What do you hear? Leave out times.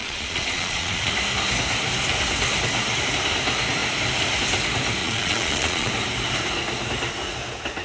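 Two Kintetsu Kyoto Line trains pass the level crossing in turn, wheels clattering over the rail joints.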